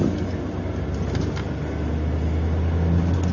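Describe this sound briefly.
Car engine and road noise heard from inside the cabin while driving slowly.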